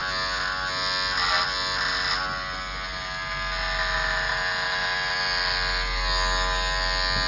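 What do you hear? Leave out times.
A small electric motor buzzing steadily, an even drone with many overtones.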